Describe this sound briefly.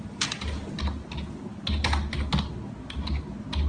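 Typing on a computer keyboard: a run of quick, uneven keystrokes, each a short click.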